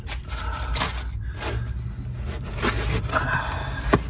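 Dense foam packing being pulled out from around a water filter canister, rubbing and scraping against the canister and the compartment edges in irregular strokes.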